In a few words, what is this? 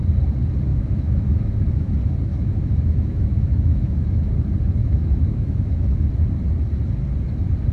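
thunder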